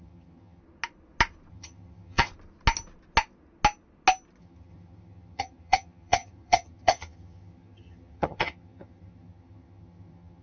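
Sharp metal knocks, about two half a second in two runs with a short pause between, then two last knocks, each with a brief ring. A corroded home-built hydraulic cylinder is being knocked to work its piston and rod out.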